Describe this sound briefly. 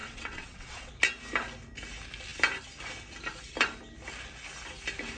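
A spoon stirring and scraping through spices, urad dal and tamarind dry-roasting in a pan.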